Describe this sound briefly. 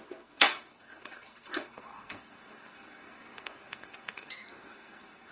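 A test-bench PC being powered on: clicks and knocks.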